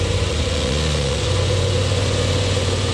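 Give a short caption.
Small Grove Stevedore mobile crane's propane-fuelled Onan engine running steadily while the crane handles a load.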